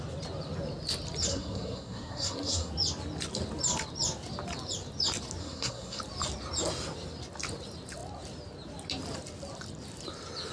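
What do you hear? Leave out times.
Wet, sticky eating sounds of rice and curry being mixed and eaten by hand: fingers squishing food, chewing and lip-smacking, heard as many short clicks.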